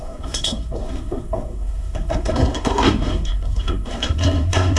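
Small metal tool clicking and scraping inside the open seat port of an old three-handle tub/shower valve, in a run of quick, irregular clicks. A low steady hum sits underneath.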